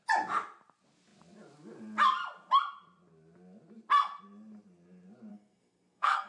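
A teacup Maltese and a Bernese mountain dog 'talking' to each other: six sharp, high-pitched barks, a quick pair first and then single barks every second or two, with a low, wavering grumble between them through the middle.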